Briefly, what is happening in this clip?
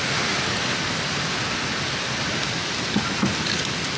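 Steady wind noise on the microphone, with scattered wooden knocks and clunks as split firewood pieces are set down and stacked crosswise in a steel fire ring over a small fire.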